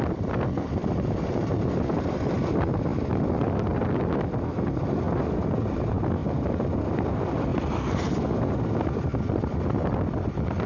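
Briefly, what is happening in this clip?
Wind rushing over the microphone with the running engine and tyre noise of a Suzuki scooter riding along a road at about 45 km/h, loud and steady throughout.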